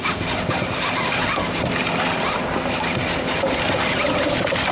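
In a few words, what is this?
fishing gear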